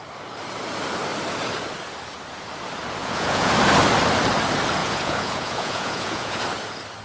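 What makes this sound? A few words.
waves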